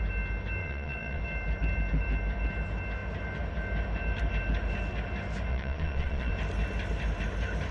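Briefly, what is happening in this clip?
A lashup of Norfolk Southern diesel-electric locomotives, led by an EMD SD70ACe, hauls a freight train toward the listener. Their engines give a deep throbbing rumble, with wheels running on the rails, and the sound grows steadily louder as the train approaches.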